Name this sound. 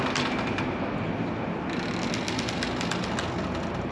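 engine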